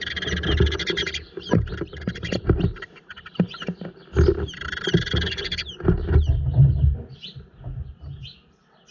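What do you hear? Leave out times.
House sparrows chirping inside a cardboard nest box, with close scrabbling and knocks as the birds move on the cardboard and nest material. The dense chirping comes in bursts.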